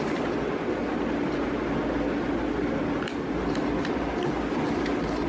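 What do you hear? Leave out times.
A sheet of paper being handled and creased.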